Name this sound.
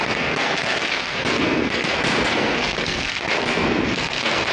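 fireworks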